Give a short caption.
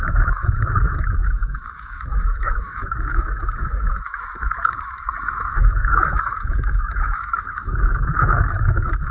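Muffled underwater sound from a camera held below the surface: a steady hiss with irregular low rumbling surges of water moving against the camera.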